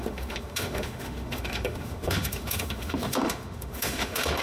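Uneven metal clicks and clinks as a basic trailer-style pin is worked loose from the aluminum foot of a truck-bed fishing rod carrier, freeing its angle adjustment.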